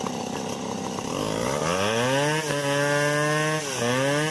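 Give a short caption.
Stihl 070 two-stroke chainsaw cutting lengthwise through a hard Acacia mangium log, its engine note wavering under load.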